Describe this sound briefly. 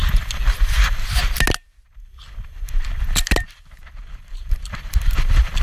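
Rubbing and knocking of a camera harness strapped to a dog's back as the dog moves.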